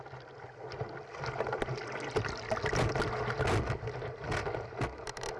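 Wave water rushing and splashing around a surfboard riding a wave, with wind on the microphone; it swells up over the first second or so.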